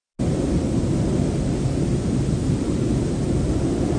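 Steady low background rumble of outdoor noise on an open live microphone, after a brief cut to silence right at the start.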